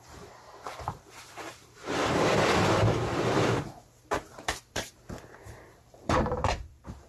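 Work glove scrubbed over a rough jujube-wood slab to brush off sanding dust, a dry rustling for about two seconds, followed by a scatter of sharp knocks and thumps from handling.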